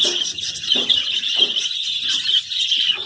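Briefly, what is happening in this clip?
Many budgerigars chirping and warbling together in a continuous, overlapping chatter.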